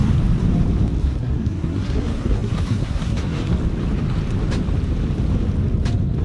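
Wind buffeting the microphone: a loud, steady low rumble, with a few faint clicks scattered through it.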